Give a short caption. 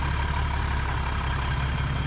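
Old round-nosed tow truck's engine running as the truck rolls slowly past close by.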